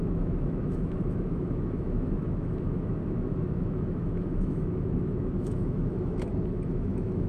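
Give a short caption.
Honda N-One Premium Tourer kei car driving, with the steady engine and road noise heard from inside the cabin.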